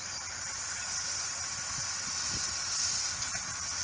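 Miniature live-steam locomotive pulling away, steam hissing from around its cylinders and getting louder about three seconds in, with a few soft low chuffs.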